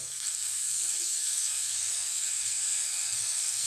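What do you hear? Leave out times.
Oil sizzling under a cabbage-stuffed paratha frying on a hot tawa.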